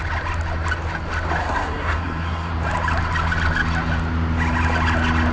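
Steady low mechanical hum, like an engine running, with several steady low tones joining about a second in and holding.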